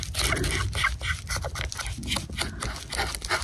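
Scissors cutting through Reflectix foil bubble insulation: a faint run of irregular crackles and snips as the material is trimmed.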